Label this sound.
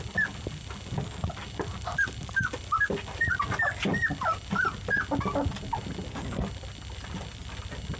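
puppy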